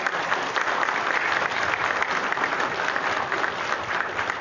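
Congregation applauding: many people clapping in a dense, steady patter that starts to die away near the end.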